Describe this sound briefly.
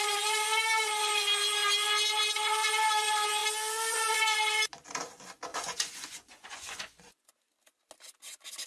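Plywood being rubbed down by hand in rhythmic back-and-forth strokes.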